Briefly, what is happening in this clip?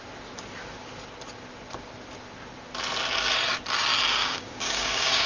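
Bundled ends of plastic fibre optic cable rubbed back and forth on wet and dry abrasive paper to polish them.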